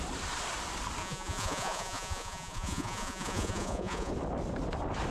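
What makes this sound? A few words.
skis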